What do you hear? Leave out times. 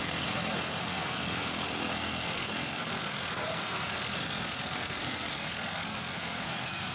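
Engine of a turbine-converted de Havilland DHC-3 Otter floatplane running at taxi power on the water, a steady high whine over the engine noise, fading gradually as the plane moves away.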